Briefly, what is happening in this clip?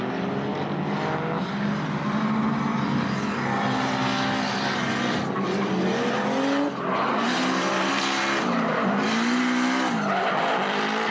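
Nissan S13 and S14 drift cars tandem drifting: engines revving up and down at high rpm over the continuous screech of sliding tyres.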